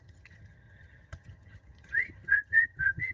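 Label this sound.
human whistle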